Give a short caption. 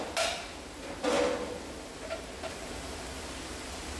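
Handling noises at a sewing table.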